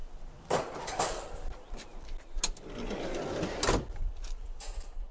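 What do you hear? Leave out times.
Wind buffeting the microphone.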